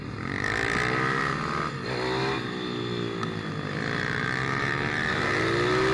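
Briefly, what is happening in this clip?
Single-cylinder four-stroke 160cc pit bike engine at racing speed, heard onboard: the revs climb through the gears and drop off into each corner, over and over.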